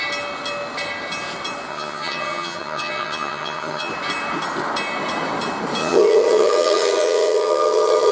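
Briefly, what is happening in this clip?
Narrow-gauge steam locomotive D&RGW 346 blowing its steam whistle for a grade crossing, a chord of several notes sounded long, long, short, long, over the steady ringing of the crossing signal bell. After the whistle the locomotive passes with rhythmic chuffing and rolling wheels.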